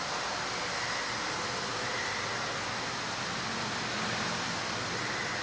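Steady rushing background noise with a low hum underneath and no distinct events.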